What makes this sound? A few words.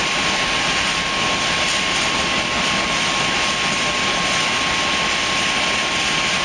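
freight train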